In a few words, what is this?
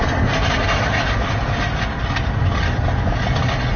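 car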